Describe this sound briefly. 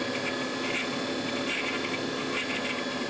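Impulse 9 electric motor on a Zilla controller spinning the drive-line on its first run.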